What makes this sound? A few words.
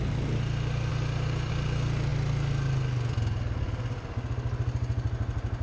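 ATV engine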